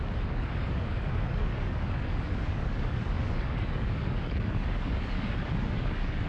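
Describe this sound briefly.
Steady rushing wind and road noise of a car driving at speed, heaviest in the low end.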